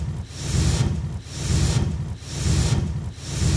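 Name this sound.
noise pulses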